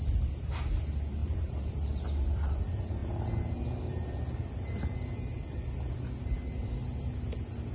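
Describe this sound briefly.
A steady, high-pitched chorus of insects singing, even throughout, over a low rumble.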